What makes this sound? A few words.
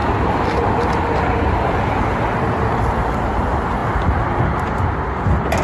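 wooden box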